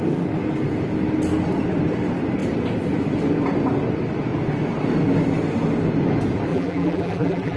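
Steady low rumble of room background noise, with a few faint clicks.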